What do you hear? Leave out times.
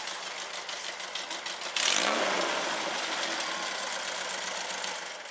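Volkswagen engine of a rail buggy running under load on a climb, revving up in about five loud bursts between steadier running.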